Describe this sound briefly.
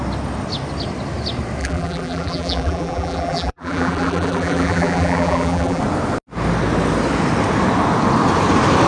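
City street ambience: steady road traffic with small birds chirping over it.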